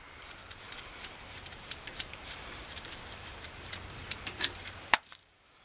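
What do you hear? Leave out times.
Scattered metallic clicks and clinks of hand tools and parts being handled at a Ford F-250's front disc brake caliper, over a steady low hum.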